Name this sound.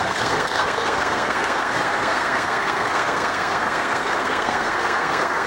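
applause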